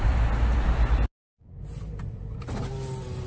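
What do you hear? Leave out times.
A car driving past with a loud, low exhaust rumble. After a sudden break, a Lamborghini Gallardo's V10 runs quietly at low speed as the car creeps into a garage entrance, heard from inside another car.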